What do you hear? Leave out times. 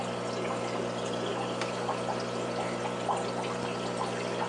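Aquarium water trickling and bubbling steadily over a low hum, with many small pops throughout.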